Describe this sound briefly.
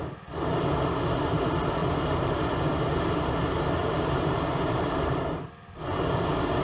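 Hot air balloon propane burner firing in long, loud blasts into the envelope during a hot inflation, with the basket on its side.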